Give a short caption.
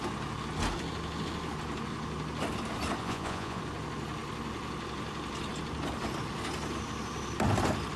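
Automated side-loader garbage trucks running their diesel engines while the hydraulic arms grab, lift and empty wheeled trash carts, with several sharp clunks and bangs of carts hitting the truck and a hiss of air brakes.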